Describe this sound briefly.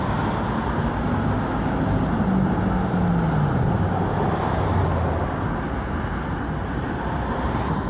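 Steady city traffic noise with a Tatra T3SUCS tram running toward the microphone along its track.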